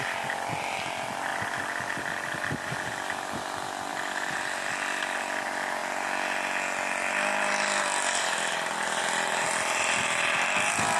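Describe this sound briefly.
Large model Piper Cub's engine and propeller flying past.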